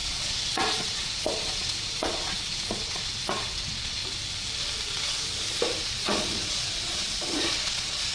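Chopped vegetables frying in oil in a pan with a steady sizzle, and a spatula clicking against the pan now and then as they are stirred.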